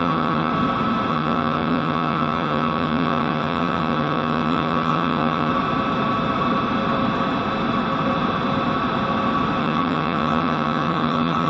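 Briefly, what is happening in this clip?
Tour helicopter in flight: a steady engine and rotor drone with a high, even whine on top.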